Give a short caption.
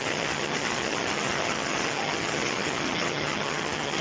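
Heavy hailstorm: a dense, steady hiss of countless small hailstones striking the ground and surfaces, with no let-up.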